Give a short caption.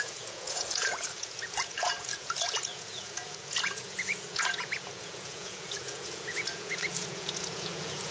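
Runner ducklings peeping in many short calls.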